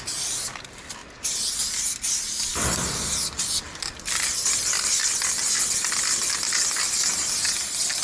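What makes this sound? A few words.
spray can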